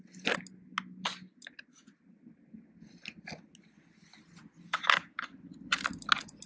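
Small plastic game pieces clicking and rattling as they are handled and set down, in scattered short clicks that come thicker in the last two seconds.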